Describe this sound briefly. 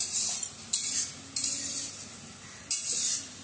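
A metal utensil scraping and clinking against a steel pot, in about five short bursts.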